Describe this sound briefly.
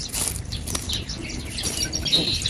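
Birds chirping faintly and sporadically, a few short calls over quiet outdoor background.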